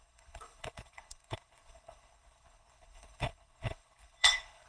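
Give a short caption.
Metal spoon spreading barbecue sauce over raw chicken in a non-stick pan: a few faint taps.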